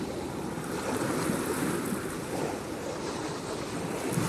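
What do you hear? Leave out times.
Ocean surf.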